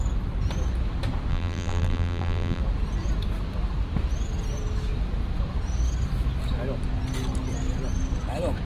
青年公園, Taipei City - playing chess
in the Park, A group of old people are playing chess, birds sound, traffic sound